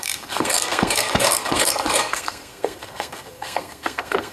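Spin-on oil filter being unscrewed by hand from a lawn tractor engine, with paper towels rustling under it and small metallic clicks and knocks. The handling is busiest for the first two and a half seconds, then thins to a few scattered clicks.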